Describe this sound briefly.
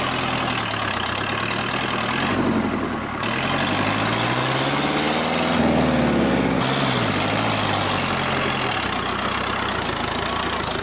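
Tractor engines running, their notes rising and falling as they rev and ease off.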